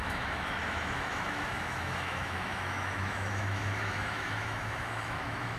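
Diesel locomotives of an approaching freight train running, a steady engine rumble with a low hum that swells a little midway.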